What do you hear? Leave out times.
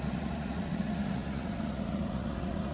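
Diesel engine of a JCB 3DX backhoe loader running steadily under load while its backhoe arm digs soil, with a few brief faint knocks.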